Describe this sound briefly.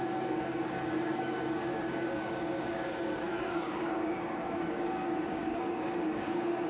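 XYZ 560HD CNC machining centre roughing aluminium flat out with DLC-coated end mills at 10 m/min feed: a steady, loud whine of the spindle and cutter over the hiss of coolant mist.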